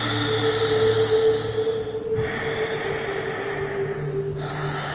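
A person breathing slowly and audibly, each breath lasting about two seconds with short pauses between, over a soft steady hum.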